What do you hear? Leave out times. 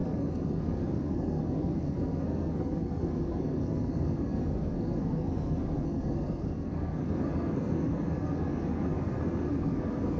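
Steady cabin noise of a jet airliner in flight.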